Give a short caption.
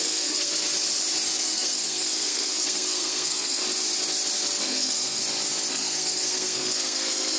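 Drywall texture hopper gun spraying mud: a steady hiss of compressed air through the gun, with a steady machine hum under it.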